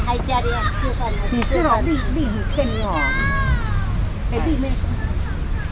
空軍十九村, Hsinchu City - in the park
in the park, Childrens play area, Several elderly people are chatting, Binaural recordings, Sony PCM D100+ Soundman OKM II
Hsinchu City, Taiwan, 19 September 2017, ~18:00